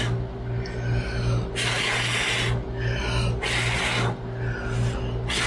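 A person blowing hard by mouth onto wet pour paint, long breathy puffs about every two seconds with shorter breaths drawn in between. The blowing pushes the paint outward into a flower-like bloom.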